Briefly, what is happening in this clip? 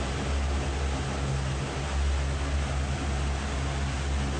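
Rotec R2800 seven-cylinder radial aero engine running steadily during its first test run as a brand-new engine.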